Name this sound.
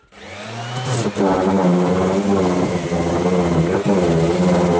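power tool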